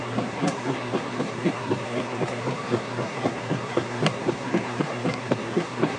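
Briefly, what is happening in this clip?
Vintage KitchenAid direct-drive top-loading washer agitating a sudsy load.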